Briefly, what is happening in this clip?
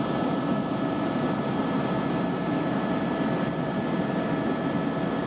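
Helicopter in flight heard from inside the cabin: a loud, steady rumble of rotor and engine with several constant whining tones over it.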